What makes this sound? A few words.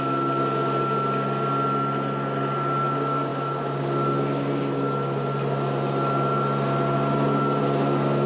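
vacuum cleaner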